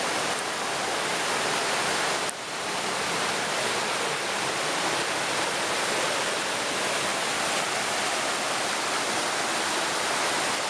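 Waterfall: water pouring over rock cascades in a loud, steady rush, with a brief dip about two seconds in.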